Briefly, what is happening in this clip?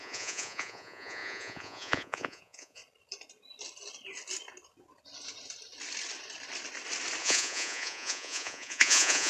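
Rustling and crackling of leaves and branches with footsteps on dry leaf litter, a busy spread of small clicks and crunches.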